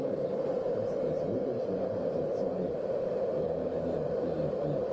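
JetCat PHT3 model turbine powering a large RC scale MH-53 helicopter on the ground while the rotors spin up, giving a steady drone with a faint high turbine whine that steps up slightly in pitch about halfway through.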